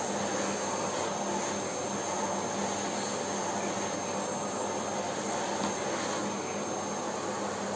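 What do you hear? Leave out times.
Delta Lux DL-0836 cyclone canister vacuum cleaner running on carpet: steady motor and airflow noise.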